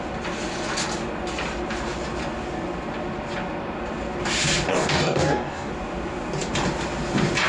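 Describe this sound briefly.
Plastic storage crates and a plastic lid knocking and clattering as they are pulled out and handled on wooden shelving.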